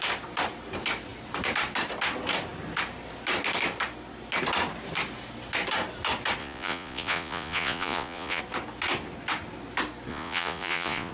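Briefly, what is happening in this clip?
Air hockey rally: the puck and mallets clacking, with the puck knocking off the table's rails, in quick irregular runs of sharp knocks over a steady low hum.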